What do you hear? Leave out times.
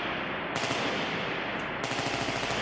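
M14 rifle fired on full automatic: a continuous, rapid stream of shots.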